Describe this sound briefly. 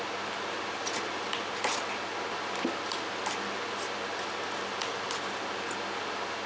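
Pages of an album photobook being turned by hand, making soft paper rustles and small scattered clicks over a steady background hiss.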